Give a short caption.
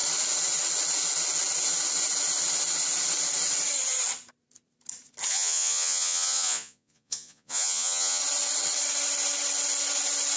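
Electric drill running steadily, widening a connector-sized hole through the side of a plastic gauge cluster pod with its final, largest bit.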